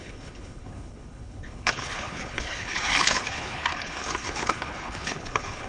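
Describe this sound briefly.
Ice hockey skate blades scraping on the ice.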